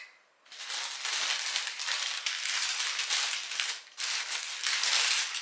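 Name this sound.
tissue paper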